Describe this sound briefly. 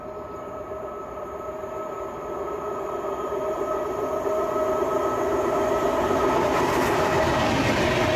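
Electric commuter train, an Sm4 multiple unit, passing through the stop at speed without stopping.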